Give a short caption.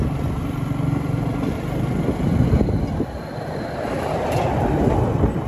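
Small Cub-type motorbike engine running steadily while riding, with wind noise on the microphone.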